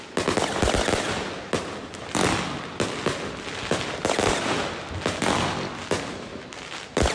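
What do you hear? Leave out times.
Fireworks going off across a neighbourhood.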